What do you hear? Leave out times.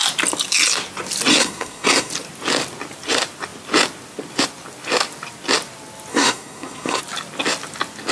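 Close-miked chewing and biting of food: steady wet clicks and crackles.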